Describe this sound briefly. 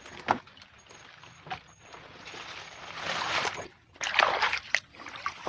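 Water sloshing and splashing against a small wooden boat.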